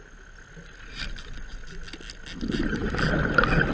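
Underwater sound as a diver snares a spiny lobster with a pole: a run of sharp clicks and knocks starts about a second in, then a louder rushing, bubbling noise builds toward the end.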